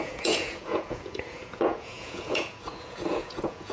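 Metal spoon stirring dried juniper berries and almond oil in a small glass jar, clinking against the glass several times.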